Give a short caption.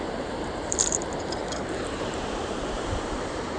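Fast floodwater rushing steadily over and past a concrete crossing.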